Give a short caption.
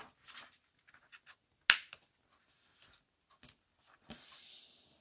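A sheet of paper being folded by hand: crackles and rustles as it is handled, and short sharp scrapes as fingers press the creases flat. These come in irregular bursts with a few short pauses.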